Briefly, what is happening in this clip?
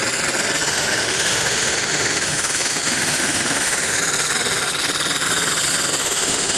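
Scroll saw running a Pegas #4 spiral blade through baltic birch plywood: a steady, dense rapid buzz.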